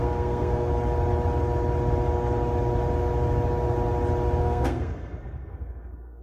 Sound effects > Objects / House appliances
HVAC Blower Fan
The blower from a 1980's York forced-air furnace starting up.
blower, ventilation, fan, air, hvac, furnace, ac